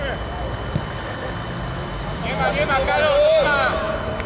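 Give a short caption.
Players' shouts on an outdoor football pitch, in three bursts.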